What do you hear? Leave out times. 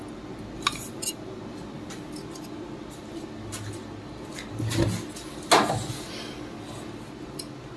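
Stick-welding arc crackling and sputtering as a flux-coated electrode burns along a fillet joint between two steel plates.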